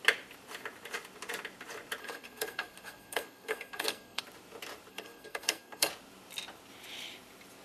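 Irregular small clicks and taps of a screwdriver turning out the screw in a plastic roof-vent lift knob, with the knob knocking and rattling in the hand, and a soft rubbing hiss near the end.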